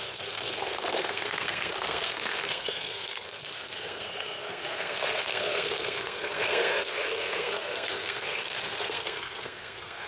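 Dry leaf litter crackling and crunching under the tyres of 1:10 scale RC crawler trucks as they drive past one after another, a dense run of small sharp clicks. A thin high tone sounds briefly past the middle.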